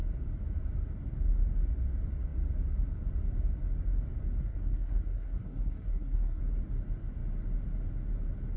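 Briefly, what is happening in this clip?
Steady low rumble of a car's engine and tyres, heard from inside the cabin while driving slowly on an unpaved street.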